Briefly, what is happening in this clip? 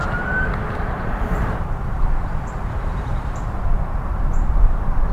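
Police car sirens wailing, their pitch sweeping slowly up and down.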